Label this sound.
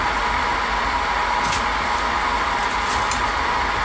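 fan motor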